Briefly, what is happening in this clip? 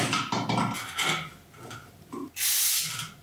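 Steel pliers clicking and scraping on the rusty wire fitting of an antique teapot's wooden handle.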